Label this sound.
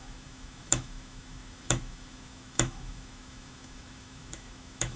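craft knife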